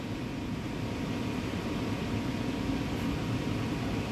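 Steady background rushing noise, heaviest in the low range, with no distinct events.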